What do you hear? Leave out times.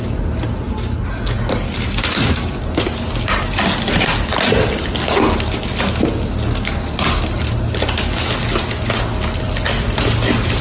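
Clear plastic wrapping crinkling and rustling as a picture frame is pulled out of it and handled, with scattered sharp crackles.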